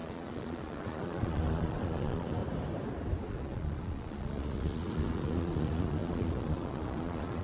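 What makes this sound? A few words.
ocean waves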